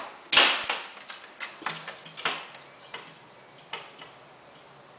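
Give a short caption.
Clicks and knocks of a white-framed tilt-and-turn window as its handle is turned and the sash is swung open.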